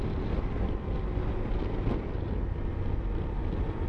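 Wind rushing over the microphone of a moving BMW F700GS motorcycle, with the bike's parallel-twin engine running underneath.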